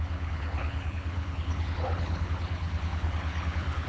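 Low, steady throbbing rumble of an approaching CFR class 65 'GM' diesel-electric locomotive, still some way off.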